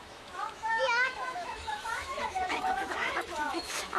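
A woman's high-pitched, quavering cries of "aah" several times over, acted as groans of pain from an upset stomach.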